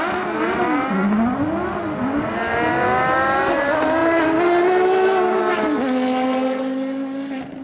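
Porsche Carrera GT, Lotus Exige and Porsche 996 GT3 sports-car engines at full throttle in a side-by-side race, several engine notes climbing in pitch through the gears. There is a sharp drop at a gear change about five and a half seconds in, and the sound fades near the end as the cars pull away.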